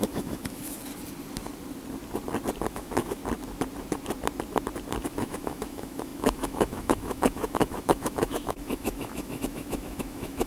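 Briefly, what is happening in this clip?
Bamboo ear pick scraping against a wired earbud.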